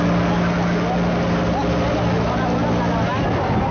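An engine running steadily with a low even drone that stops shortly before the end, amid the sound of a harbour fire scene with people's voices.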